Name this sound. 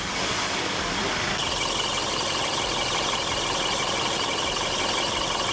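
car engine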